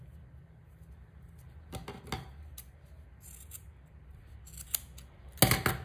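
Steel scissors snipping through knotted T-shirt yarn to trim the loose ends: several short snips, the loudest near the end.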